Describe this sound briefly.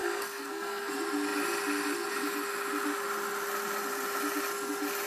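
Band saw running and cutting a curve through a wooden block: a steady motor hum under the hiss of the blade through the wood.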